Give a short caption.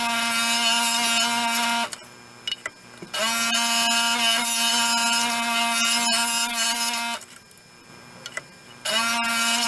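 Electric scroll saw running while cutting a wooden sign, a steady motor hum with a high hiss from the blade.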